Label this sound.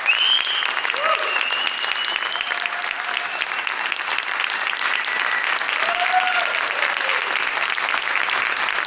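audience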